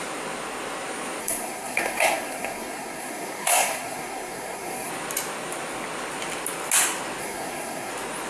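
A handful of sharp plastic clicks and knocks as a three-pin plug is handled and pushed into a power-strip socket. The loudest snap comes about three and a half seconds in, with another strong click near the end.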